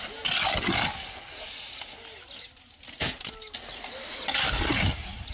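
Shovel scraping through wet concrete in a wheelbarrow, twice, with a sharp knock between the two scrapes.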